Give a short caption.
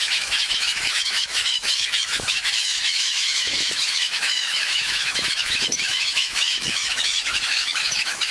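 A flock of gulls calling continuously in a dense, high-pitched squealing din as they mob the water for food, with other waterbirds among them.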